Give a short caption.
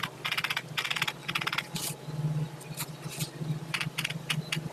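Felting needle stabbing rapidly into wool on a foam pad.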